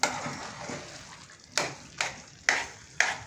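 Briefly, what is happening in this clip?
Beans being refried in a skillet, stirred and mashed with a utensil. Repeated sharp clacks and scrapes against the pan ride over a faint, steady sizzle.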